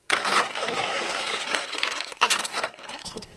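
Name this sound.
pestle and mortar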